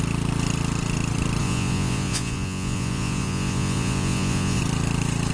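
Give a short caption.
Snapper rear-engine riding mower's engine running steadily.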